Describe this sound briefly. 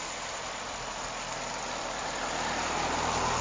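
Small waves lapping steadily at the loch shore, a continuous watery wash.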